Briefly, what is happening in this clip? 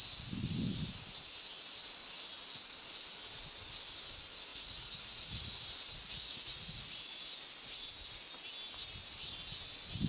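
A steady, high-pitched chorus of cicadas.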